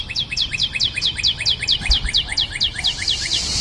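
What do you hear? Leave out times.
Insects calling in fast, pulsing high trills.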